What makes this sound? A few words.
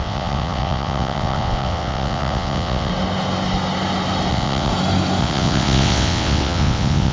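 boat engine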